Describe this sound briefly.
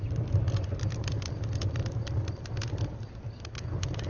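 Wood campfire crackling, with irregular sharp snaps and pops over a steady low rumble.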